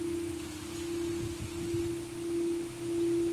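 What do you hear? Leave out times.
Singing bowls sung by running a mallet around the rim.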